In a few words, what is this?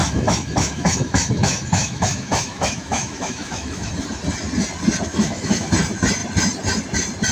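freight train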